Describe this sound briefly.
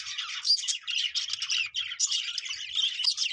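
Budgerigar chatter: a continuous, dense stream of high chirps and warbles without pause.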